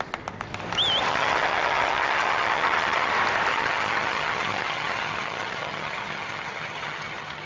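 Theatre audience applauding. It opens with a quick run of sharp clicks, swells suddenly about half a second in with a brief wavering whistle, and then slowly dies away.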